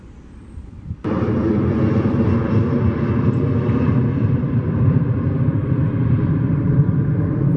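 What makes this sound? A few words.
cardinal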